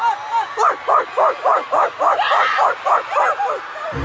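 Rapid yapping like a small dog's: about a dozen short, high yelps, roughly four a second, starting about a second in and stopping just before the end.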